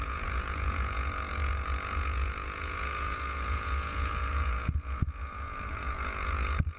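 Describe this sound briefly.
Dirt-track racing kart engine running hard, heard from on board, its pitch rising and falling slowly as the kart accelerates down the straights and eases through the turns, with a few brief dips. Heavy wind rumble on the microphone runs underneath.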